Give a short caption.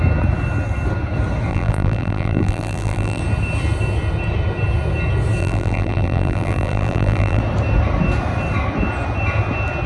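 Wind buffeting the microphone in strong gusts, over the faint sound of a commuter train approaching in the distance.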